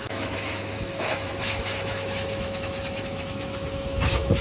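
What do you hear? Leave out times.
High-velocity pet dryer blasting through a Samoyed's thick double coat to blow out the undercoat: a steady rushing hiss with a held whine, with a few low thumps.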